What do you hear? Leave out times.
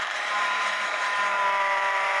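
Handheld electric cutting tool running steadily as its blade cuts through the glued-in bellows and wood of a cuckoo clock case, its pitch shifting a little under load.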